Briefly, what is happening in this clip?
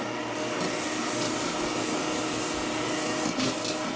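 Egg, pork and rice being stir-fried in a wok: a metal spatula scraping and tapping against the wok.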